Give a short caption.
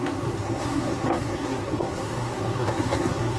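A gloved hand mixing raw chicken wings in a plastic bowl, with a few short sharp knocks against the bowl, over a steady mechanical hum.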